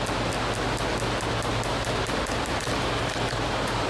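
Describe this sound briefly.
Pencil scratching on paper in quick short strokes, heard as a run of light ticks.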